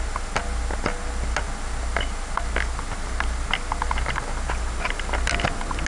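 Steady low hum with scattered small clicks and ticks from fingers handling the phone and camera.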